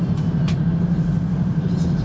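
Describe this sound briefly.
Cabin running noise of a Tohoku Shinkansen Hayabusa train at speed.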